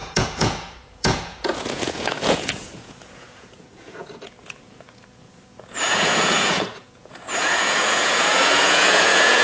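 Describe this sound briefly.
Cordless drill drilling a hole in a carbon-fibre side skirt for a number 10 screw: a short burst.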